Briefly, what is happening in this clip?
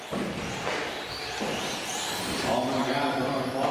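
Electric RC short-course trucks (Traxxas Slash, stock class) racing on indoor carpet, their motors whining up and down in pitch as they accelerate and brake, mixed with a voice over a loudspeaker in a large echoing hall.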